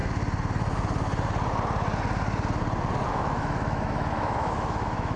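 Yamaha FZ1's inline-four engine idling steadily, a fast, even low pulsing with no change in speed.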